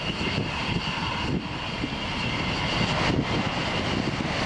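Lockheed F-104 Starfighter's J79 turbojet running at taxi power: a steady jet whine of high tones over a rushing hiss, growing slightly louder toward the end.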